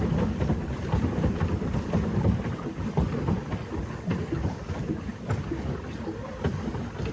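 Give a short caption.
Pedal boat moving through water, with an uneven low rumble of wind buffeting the microphone over the churning water.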